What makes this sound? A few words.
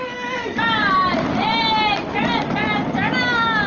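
children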